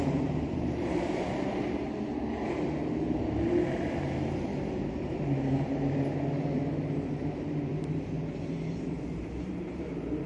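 SEPTA Market-Frankford Line M-4 train pulling away along the elevated curve: a steady rumble with held motor tones that change pitch a few times.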